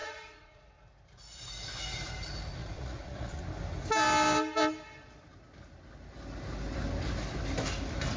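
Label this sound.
diesel locomotive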